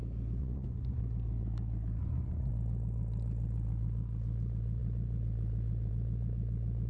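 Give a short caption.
A 400 cubic inch Chevy small-block V8 idling steadily with a low, even rumble.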